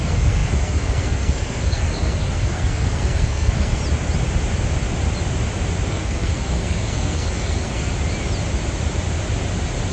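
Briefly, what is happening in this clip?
Steady outdoor rushing noise, heaviest in the low rumble, with faint short high chirps scattered through it.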